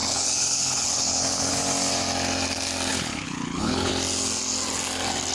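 Petrol brush cutter running at high revs while trimming grass, a steady high engine note with a buzzing edge. A little over halfway through the note sags and climbs back up as the engine slows and picks up again.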